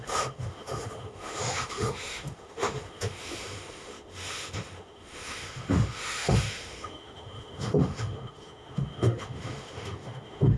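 Large cardboard shipping box being handled and shifted about: irregular scraping and rubbing of cardboard, with a few dull thumps as it is set down or knocked, the loudest about seven and a half seconds in.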